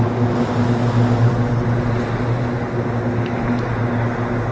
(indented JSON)
{
  "title": "Cullercoats, Sea waves and air flow through found open plastic pipe",
  "date": "2010-01-14 12:31:00",
  "description": "Sea waves and air flow through found open plastic pipe",
  "latitude": "55.02",
  "longitude": "-1.42",
  "altitude": "14",
  "timezone": "Europe/London"
}